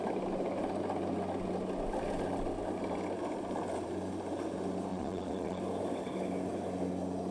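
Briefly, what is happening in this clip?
Crawler rice combine harvester's engine running steadily under load, with the clatter and hum of its cutting and threshing machinery.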